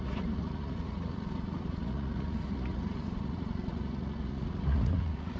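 Small boat's outboard motor idling steadily, with a dull low knock about four and a half seconds in.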